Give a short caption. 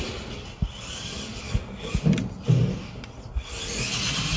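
GMade R1 RC rock buggy driving, its electric motor and gearbox whining in spells as the throttle comes on and off, with short pauses.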